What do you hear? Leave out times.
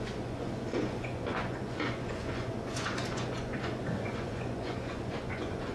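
Eating sounds: scattered short crunches and mouth clicks of someone chewing fried corn, a dozen or so spread out, over a faint steady hum.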